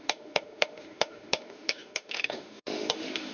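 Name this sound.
hammer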